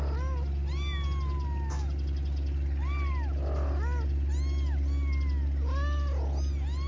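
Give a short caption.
Tabby kittens mewing over and over, many short high-pitched mews throughout, over a steady low engine hum.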